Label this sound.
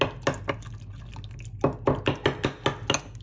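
spoon stirring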